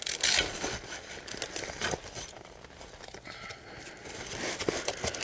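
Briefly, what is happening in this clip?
Canvas and bedding rustling and scraping as someone handles things inside a canvas swag.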